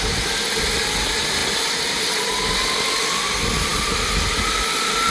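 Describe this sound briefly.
Pratt & Whitney PT6A turboprop of a Piper PA-46 JetPROP DLX running on the ground, a steady turbine sound over a low rumble.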